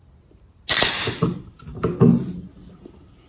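Pull-tab of an aluminium soft-drink can snapping open with a sharp crack and a short hiss of escaping carbonation, followed by a softer second burst of fizz and handling noise.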